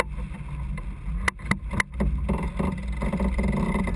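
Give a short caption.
Sailboat under sail: steady rush of wind and water along the hull, with a low rumble throughout.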